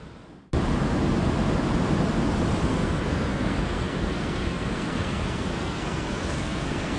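Steady rushing of a waterfall and whitewater creek. It cuts in suddenly about half a second in, after a brief quieter moment.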